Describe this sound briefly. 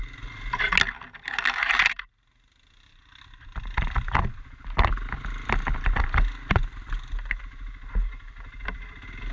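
Quad bike (ATV) being ridden, its engine running under a rough, crackling noise of wind and terrain on the microphone.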